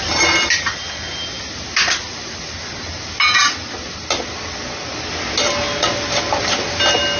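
A steel spoon stirring sugar syrup in an aluminium pan, clinking sharply against the metal about nine times, over a faint steady simmering hiss. The last few clinks leave the pan ringing briefly.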